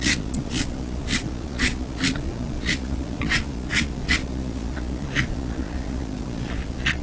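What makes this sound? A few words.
paintbrush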